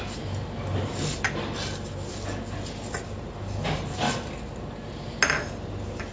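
Dried fenugreek leaves being crushed and rubbed by hand over a ceramic plate: a dry, crackly rustle of leaves and fingers scraping the plate, with a few light clicks against the plate.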